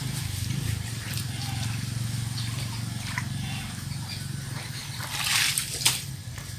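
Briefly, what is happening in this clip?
Muddy pond water sloshing and splashing as a plastic tub is scooped through a shallow puddle.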